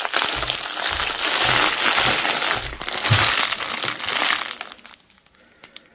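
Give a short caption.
Clear plastic wrapping crinkling as a rolled diamond-painting canvas in a plastic bag is handled and turned.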